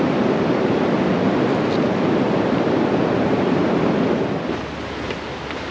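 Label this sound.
river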